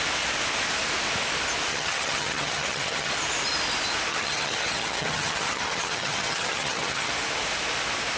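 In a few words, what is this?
fish splash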